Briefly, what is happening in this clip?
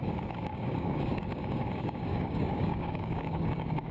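Wind rushing over a camera mounted on a moving vehicle, with an engine drone underneath that shifts in pitch a few times.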